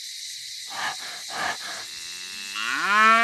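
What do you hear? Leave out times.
A cow mooing.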